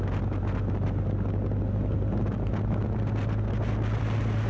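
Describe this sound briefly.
Kawasaki VN750 Vulcan V-twin motorcycle engine running steadily at cruising speed, a constant low hum, with wind rushing over the microphone.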